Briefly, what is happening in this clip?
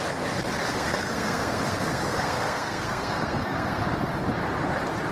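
Eurostar Class 373 high-speed electric train passing close at speed.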